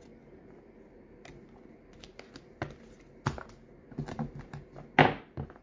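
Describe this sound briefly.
Tarot cards being handled: irregular light clicks and rustles of card stock.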